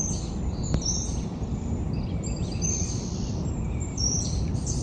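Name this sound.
bird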